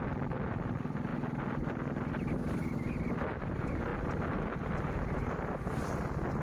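Royal Enfield Classic's single-cylinder engine running steadily at riding speed, with wind buffeting the microphone.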